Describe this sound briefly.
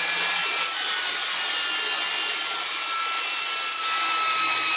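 Electric drill running under load, its twist bit cutting into steel, with a steady whine whose pitch drifts slowly.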